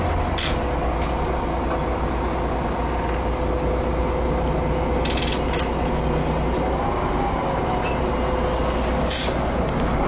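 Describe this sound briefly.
Cabin noise of a Solaris Urbino 18 articulated city bus under way: the engine and drivetrain run steadily, with a whine that glides down in pitch early on and a few sharp rattling clicks.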